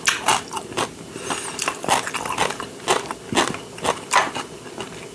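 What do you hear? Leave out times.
Close-miked chewing and smacking of a man eating rice mixed with spicy stir-fried webfoot octopus: a dense run of short wet clicks, with a few louder bursts scattered through.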